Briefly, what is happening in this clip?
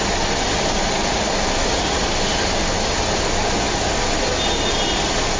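Steady low rumble of idling traffic heard from inside a stationary car, with a few faint, brief tones now and then.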